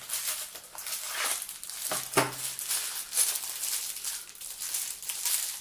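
Small plastic packet of lock installation parts crinkling and crackling as it is handled, with one sharper snap about two and a half seconds in.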